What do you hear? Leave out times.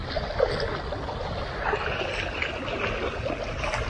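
Small wind-driven waves lapping and splashing against shoreline rocks, with wind rumbling on the microphone.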